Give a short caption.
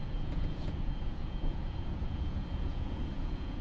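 Cabin running sound of a JR East 701 series electric multiple unit under way: a steady low rumble of wheels on rail and car body that swells and eases, with a faint steady high whine.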